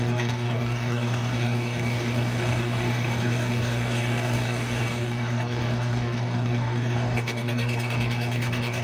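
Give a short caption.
Electric-motor-driven metal lathe running with a steady low hum.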